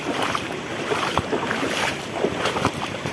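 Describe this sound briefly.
Steady rush of a flowing river.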